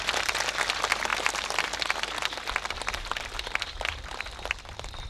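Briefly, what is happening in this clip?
Audience applauding: a dense, irregular patter of many hands clapping.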